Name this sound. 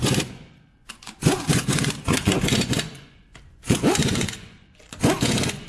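impact wrench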